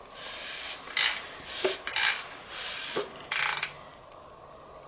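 Hand tools being worked on a bare engine short block: about six short rasping bursts over some three seconds, with two light metal knocks among them.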